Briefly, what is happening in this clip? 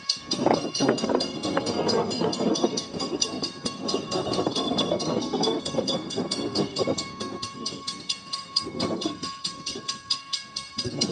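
Mechanical level-crossing bells ringing with steady, even strokes.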